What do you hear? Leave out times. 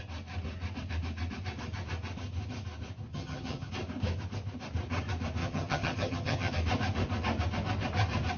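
Hacksaw sawing into the top edge of a chest freezer's plastic trim and sheet-metal wall with quick back-and-forth strokes, the blade running against a wooden guide block.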